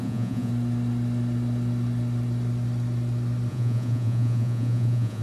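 A steady, low electrical hum from a running appliance. It cuts off abruptly with a click near the end.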